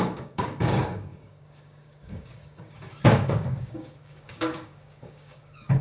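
Kitchen knocks and clatters, about five spread over several seconds, from things being handled at the sink and cupboard doors, over a faint steady hum.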